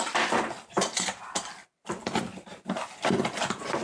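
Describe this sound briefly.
Irregular clatter of small knocks, taps and rustles as objects are handled and set down on a work surface.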